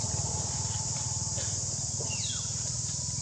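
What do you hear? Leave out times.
Dry leaf litter rustling and crackling as a baby macaque handles leaves and a twig, over a steady high hiss, with a few short runs of chirping calls.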